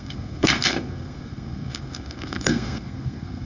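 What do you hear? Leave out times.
Sharp clicks and snaps, scattered and sometimes in quick runs, from hands working slime and small plastic cosmetic containers.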